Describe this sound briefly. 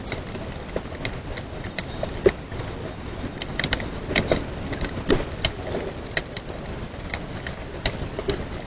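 Underwater audio from a baited camera rig on the seabed: scattered faint clicks and crackles.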